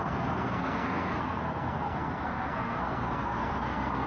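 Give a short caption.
Steady road traffic noise, an even rushing sound with no clear engine note, that starts and stops abruptly at edits.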